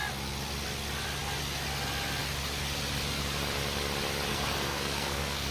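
Eicher 557 diesel tractor engine running steadily under heavy load, pulling against another tractor on a chain. A few faint shouts come in the first two seconds.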